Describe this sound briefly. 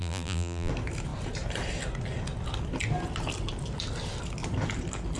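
Eating sounds of people biting and chewing chicken pieces held in their hands: irregular small clicks and wet smacks.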